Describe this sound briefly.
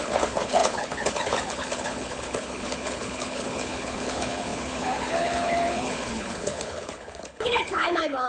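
Ninja countertop blender running, blending a milkshake of ice cream with added ice.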